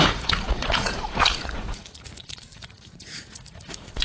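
Close-miked eating sounds of pork curry being chewed: wet mouth clicks, smacks and chewing, dense at first and thinning to a few faint ticks after about two seconds.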